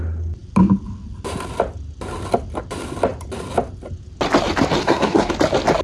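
A countertop protein powder dispenser turned by hand, a string of clicks as the powder drops into a plastic shaker bottle. Then, about four seconds in, the shaker bottle is shaken hard for about a second and a half.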